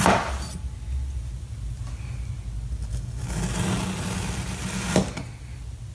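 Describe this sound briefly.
A kitchen knife slicing through a dome of kinetic sand on a plastic cutting board. There are about seven cuts, each a grainy, crunchy hiss as the blade sinks through the packed sand, ending in a sharp tap as it meets the board.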